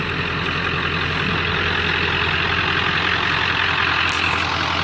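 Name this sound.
truck engine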